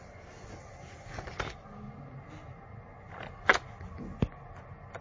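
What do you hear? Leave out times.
A few short plastic clicks and taps as toy cars are handled and set into a plastic race track's starting gate.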